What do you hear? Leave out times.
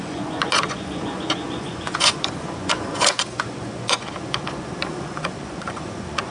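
Stainless worm-drive hose clamp being tightened with a flathead screwdriver.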